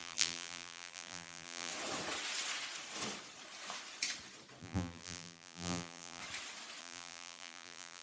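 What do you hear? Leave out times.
Foam packing peanuts rustling and pattering as they are poured out of a cardboard box, with bubble wrap crinkling and a few sharp knocks as a long bubble-wrapped rifle is pulled out and laid down.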